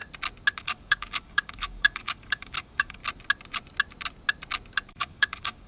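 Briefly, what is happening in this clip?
A clock ticking steadily: sharp, evenly spaced ticks at a quick pace, with no other sound behind them.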